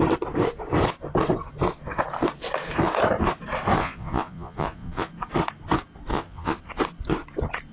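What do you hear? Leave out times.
Crushed matcha ice being bitten and chewed close to a clip-on microphone.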